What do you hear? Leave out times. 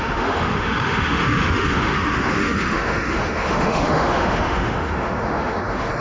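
Small waves breaking and washing up a sandy beach.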